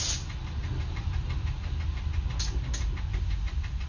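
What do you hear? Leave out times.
Y1 railcar's diesel engine running as the car rolls slowly.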